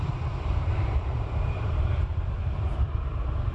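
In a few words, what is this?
jet engine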